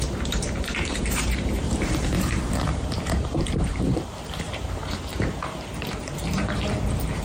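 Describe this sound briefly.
Two cats licking their lips and chewing close up, over a low purring rumble.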